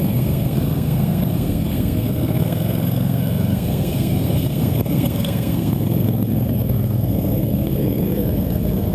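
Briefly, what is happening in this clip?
A line of quad bikes (ATVs) riding slowly past one after another, their engines running steadily and the pitch rising and falling as each quad goes by.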